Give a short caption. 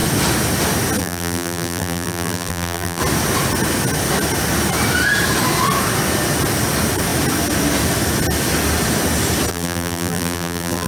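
Intermodal freight train's container wagons rolling past, a steady rumble of wheels on rail.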